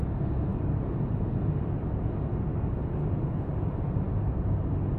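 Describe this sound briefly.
Steady road noise inside a car cruising on a freeway: low tyre and engine drone at highway speed.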